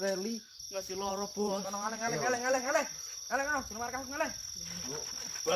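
Crickets trilling in a steady high drone, with men's wordless voices rising and falling in pitch over it, the loudest sound, breaking off briefly under half a second in.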